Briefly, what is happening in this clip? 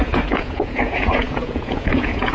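Mountain bike riding down a dirt forest trail: tyres rolling and crunching over dirt and leaves, with the bike's chain and frame rattling and knocking sharply over bumps.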